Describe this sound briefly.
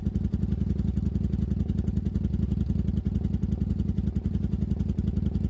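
1995 Kawasaki Vulcan 750's V-twin engine winding down as the bike slows.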